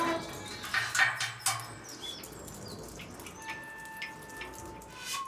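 Stylised jungle ambience: a scatter of drips and sharp clicks with short bird-like chirps, and a held whistle-like tone lasting about a second around the middle.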